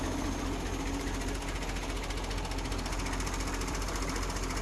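IMT 539 tractor's three-cylinder diesel engine idling steadily with a fast, even knocking beat.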